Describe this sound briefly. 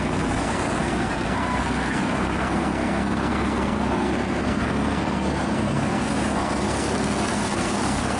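A field of Jr. Late Model stock cars running at speed around a short oval, their engines blending into a steady, dense racing noise.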